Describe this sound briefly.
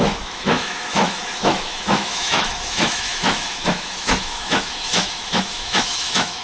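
Steam locomotive working under power, its exhaust beats quickening as it gathers speed and growing fainter as it draws away, with steam hissing.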